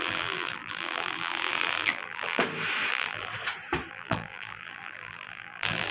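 Industrial sewing machine running in stitching bursts as glove fabric is fed through it. It drops off in the middle, where a few sharp clicks sound, then runs again near the end.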